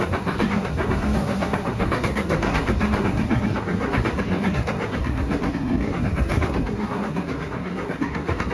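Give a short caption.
BR Standard Class 4MT 2-6-4T steam tank locomotive 80136 working hard, its rapid exhaust beats heard from a carriage window together with the clatter of the coaches' wheels on the rails.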